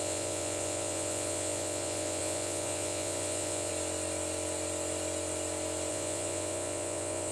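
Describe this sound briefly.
Steady hiss of compressed air driving a venturi vacuum canister that sucks dirty flushing fluid out of a car engine.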